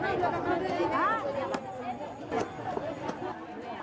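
Several voices talking over one another at close range: lively conversational chatter among market sellers and shoppers, with a few sharp clicks.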